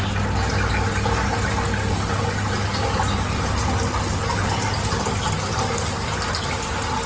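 Steady running and trickling of aquarium water from the tank's filtration, over a steady low hum.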